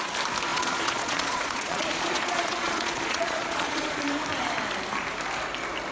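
Applause from a seated crowd of schoolchildren, many irregular hand claps, with voices chattering underneath.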